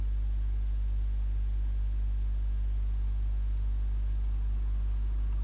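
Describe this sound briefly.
Steady electrical mains hum, a low 50 Hz drone with its overtones, unchanging throughout with nothing else over it.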